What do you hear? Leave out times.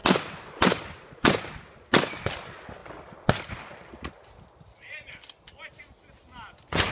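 A shotgun fired over and over during a practical shooting stage, the shots coming singly and in quick pairs or triples.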